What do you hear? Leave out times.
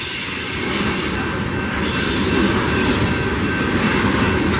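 Coal train's open-top cars rolling by steadily: a continuous rumble and clatter of steel wheels on the rails. High-pitched wheel squeal rises several times over it.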